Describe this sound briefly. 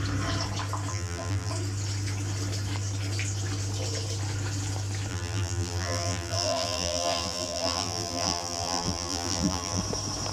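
Dishwasher running, heard from inside the tub: a steady pump motor hum and water spraying and splashing over the racks and dishes.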